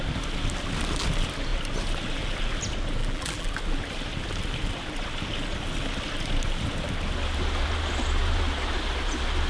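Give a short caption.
Forest stream flowing steadily, with a few sharp pops from a wood campfire.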